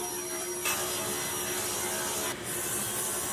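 Table saw running, ripping a red oak board to width, heard as a faint steady hum mixed low.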